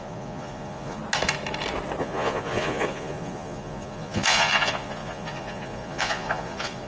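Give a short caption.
Fresh potting soil being scooped and poured into a plant pot around a root ball, in three short bursts.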